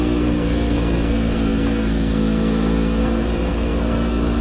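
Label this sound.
motorcycle engine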